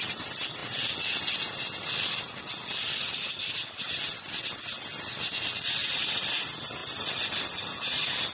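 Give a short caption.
Handheld electric marble cutter with a diamond blade running at full speed and grinding through a stone slab, a steady harsh screech.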